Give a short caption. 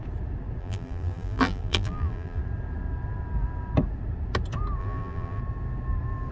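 Power windows of a 2018 Hyundai Avante AD being worked from the door switches.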